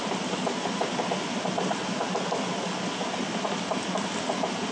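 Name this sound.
clicks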